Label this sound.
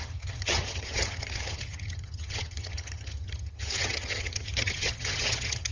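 plastic bag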